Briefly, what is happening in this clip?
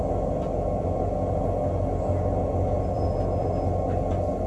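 Cabin noise inside a British Rail Class 365 electric multiple unit on the move: a steady rumble of wheels on rail with a constant electrical hum. A few faint ticks come through on top.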